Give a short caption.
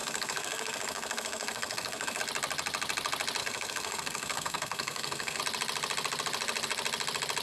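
Cyldon 13/2 model steam engine, a single horizontal brass cylinder driving a red flywheel, running in steam with a fast, steady mechanical rhythm.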